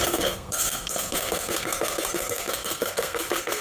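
Wire whisk beating a runny egg and coconut-flour batter in a stainless steel mixing bowl, the wires clicking rapidly against the metal, about six or seven taps a second. The beating breaks off briefly about half a second in, then picks up again.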